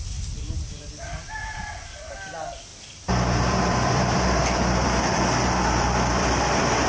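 A rooster crows once in the first half. About halfway through, the steady running of a Kubota combine harvester's diesel engine cuts in suddenly and becomes the loudest sound.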